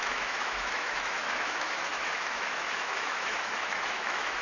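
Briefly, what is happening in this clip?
Concert audience applauding steadily, a dense, even clapping.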